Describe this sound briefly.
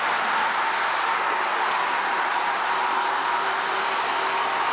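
Steady road noise from a convoy of tow trucks, pickups and cars driving past on a highway: engines and tyres on the pavement.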